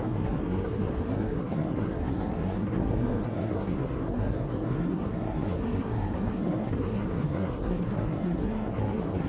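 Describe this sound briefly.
UTV (side-by-side) driving at speed on a sandy dirt track: a steady engine and driveline drone mixed with heavy wind buffeting on the microphone.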